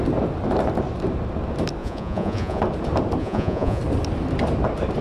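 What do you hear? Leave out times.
Shonan Monorail 5000-series suspended monorail car running at speed, heard from inside the cab: a steady rubber-tyred running noise from the car hanging under its box-girder track, with frequent short knocks and rattles.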